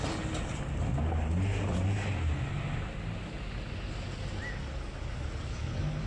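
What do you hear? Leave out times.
Road vehicles passing on a dirt road.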